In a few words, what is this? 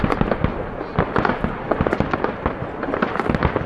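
fireworks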